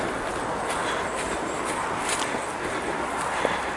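Bare feet walking on a dirt and stone forest trail: soft, irregular footsteps over a steady faint hiss.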